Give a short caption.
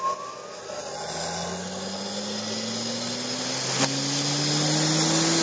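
A VFD-driven CNC spindle motor spinning up, with a whine that rises steadily in pitch over a growing rush of air.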